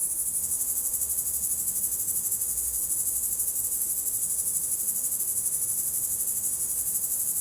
Solesmeser Str., Bad Berka, Deutschland - Binaural Sounds of Summer Nights Bad Berka
*Binaural - best listening with headphones.
This recording chronicles sounds of nature typical of summer nights juxtaposed against anthrophony. Sounds in the left and right channels exhibit acoustic energies and rhythmical textures.
In the sound: Helicopter engine, Cricket, soft winds, soft car engines in the background.
Gear: Soundman OKM with XLR and Adapter, ZOOM F4 Field Recorder.
Landkreis Weimarer Land, Thüringen, Deutschland